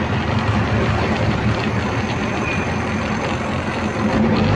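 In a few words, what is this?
forklift engine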